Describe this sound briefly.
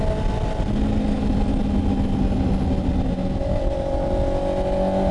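Honda CB650R's inline-four engine under way on the road.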